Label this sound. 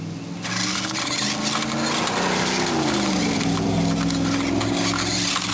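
RC car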